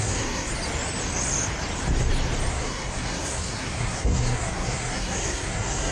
Berlin Dresdener Str, Waldemarstr. - starlings on construction cranes
100s of starlings on the cranes, from another perspective, a few steps back. also sounds from the surrounding houses, saturday early evening.